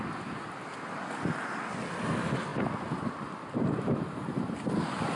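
Outdoor street noise of road traffic, with wind rumbling on the phone microphone and irregular bumps from the phone being carried.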